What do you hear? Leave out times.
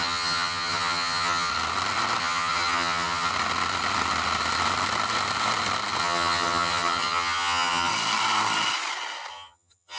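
Craftsman V20 10-inch battery-powered electric chainsaw running under load, its chain cutting into a dense hardwood stump with a steady whine.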